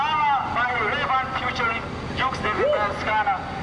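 Loud, excited shouting voices calling out, with no clear words, over a steady low rumble of background noise.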